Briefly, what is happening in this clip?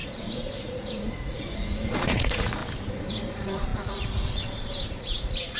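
Small garden birds chirping.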